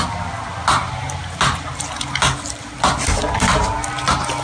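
Borax slime being squeezed and kneaded by hand, giving a string of about seven sharp, wet squelching clicks, one every half second to second.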